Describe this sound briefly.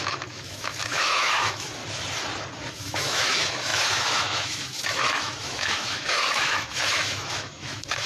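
Crumbly stone chunks crushed by hand, crunching and crackling as the grit and powder pour into a tub of water. It comes in several surges.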